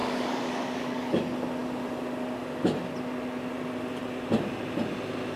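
A steady low hum with four short, soft knocks, the first about a second in and the last two close together near the end.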